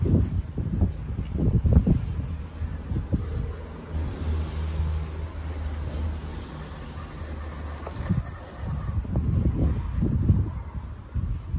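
Wind buffeting the microphone in irregular low rumbles, with a steady low hum for a few seconds in the middle.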